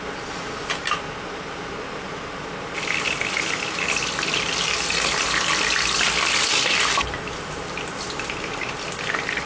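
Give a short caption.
Dough strips and small dumplings shallow-frying in oil in a pan, sizzling and crackling.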